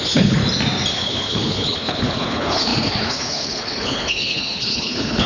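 Game sounds of indoor basketball on a wooden gym floor: frequent short high-pitched sneaker squeaks and the thuds of the ball bouncing, with one heavier thud about half a second in.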